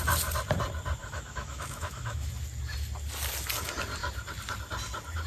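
A dog panting in quick, even breaths, softer in the middle.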